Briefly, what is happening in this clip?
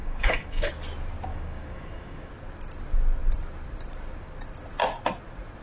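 Scattered single clicks of a computer mouse and keyboard, a dozen or so spread unevenly.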